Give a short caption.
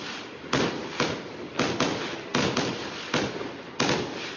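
Fireworks display.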